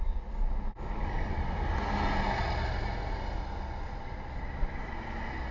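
Wind buffeting a bike-mounted camera's microphone, with a motor vehicle passing close by: its sound swells about one and a half seconds in and then fades as it moves ahead.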